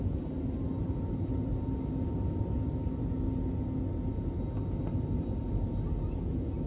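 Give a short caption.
Airliner cabin noise on landing: a steady drone of jet engines and airflow with a few held tones.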